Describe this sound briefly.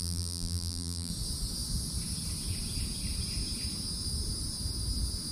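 Cicadas singing in a steady, continuous high-pitched drone.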